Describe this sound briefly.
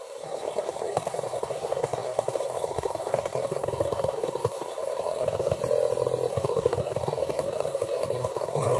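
Two-stroke chainsaw cutting into the trunk of a large tree, the engine running hard with its pitch wavering under load.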